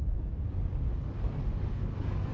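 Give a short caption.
2024 Toyota Land Cruiser driving past on a dirt trail: engine and tyres on loose dirt.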